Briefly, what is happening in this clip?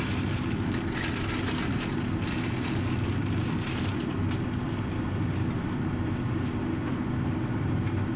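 Covered pots simmering on a gas stove.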